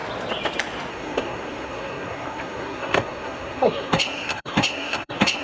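Sharp slaps and scuffs of sneakers landing and hands striking concrete ledges as a traceur vaults over and jumps between low planter walls, spaced irregularly over a steady outdoor hiss. The impacts come denser near the end, with a few short squeaks, and the sound drops out briefly twice.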